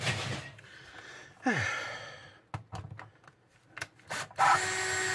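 Cordless screwdriver being picked up and set against a screw, with a few knocks and clicks of handling. About four and a half seconds in, its motor starts and runs at a steady pitch.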